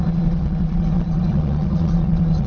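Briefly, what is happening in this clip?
Ford 460 big-block V8 in an '85 F-250, straight-piped true dual exhaust with no mufflers or cats, run through 5-inch stacks, heard from inside the cab.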